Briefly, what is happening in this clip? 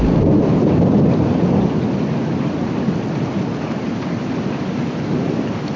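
Thunderstorm.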